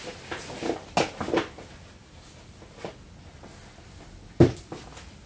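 Scattered rustles and knocks of a person changing clothes, pulling on a pair of shorts, with one sharp thump about four and a half seconds in.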